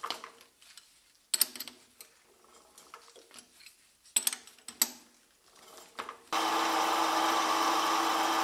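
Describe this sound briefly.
Scattered metal clicks and knocks as a workpiece is set in a metal lathe's three-jaw chuck.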